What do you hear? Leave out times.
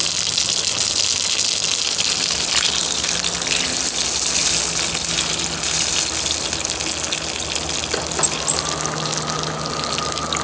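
Electric hotpot-and-grill cooker: broth boiling and bubbling in one pan while meat sizzles on the grill plate.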